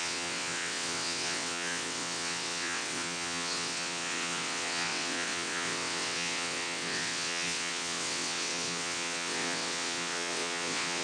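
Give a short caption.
Automatic cap hot stamping machine running: a steady hissing machine noise with a faint, regular repeating beat as it cycles.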